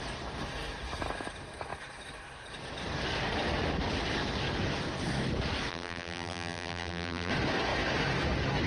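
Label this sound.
freight train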